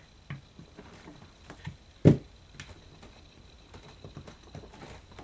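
Light, scattered clicks and taps of a small steel pin and a Glock pistol's polymer frame being handled as the pin is pushed into place, with one sharper click a little past two seconds in.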